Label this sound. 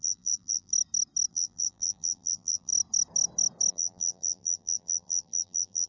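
cricket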